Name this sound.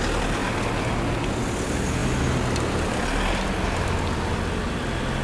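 road traffic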